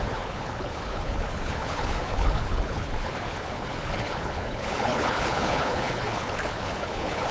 井峖海堤, Magong City - On the coast
Wave and tidal, On the coast
Zoom H6 + Rode NT4